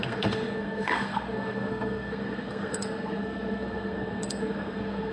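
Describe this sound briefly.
Computer keyboard keys pressed a few times as a password is typed in and entered: scattered single clicks.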